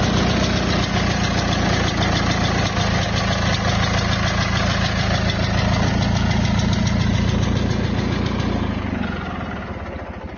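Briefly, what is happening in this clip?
Briggs & Stratton Vanguard V-twin engine of a Craftsman GT6000 garden tractor running steadily just after starting, with an even rapid firing beat.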